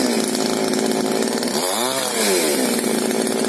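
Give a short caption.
GoodLuck GL4500C 45 cc two-stroke chainsaw running under throttle while cutting through a maple log, its engine speed rising and falling again and again as it is revved up and bogs in the cut.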